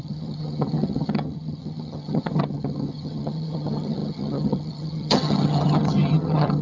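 Shock wave from the Tavurvur stratovolcano's explosive eruption reaching the boat: a sudden loud boom about five seconds in, followed by sustained loud noise to the end.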